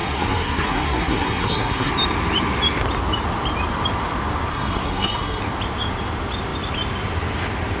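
Steady outdoor ambience, a low rumble with a hiss above it, with a scatter of short high chirps through the middle.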